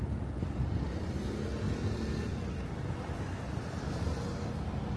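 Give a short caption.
City street traffic: cars passing steadily, with swells of tyre noise as vehicles go by.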